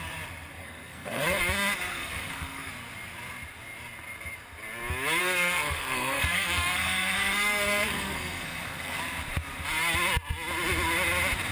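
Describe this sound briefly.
Motocross dirt bike engine under hard riding, revving up and shifting through the gears, the pitch climbing and dropping again and again as the throttle is opened and chopped, with short drops where the rider rolls off.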